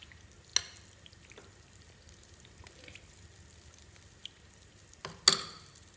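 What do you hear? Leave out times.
Metal spoon stirring custard powder into cold milk in a small glass bowl, giving a few light clinks and scrapes against the glass.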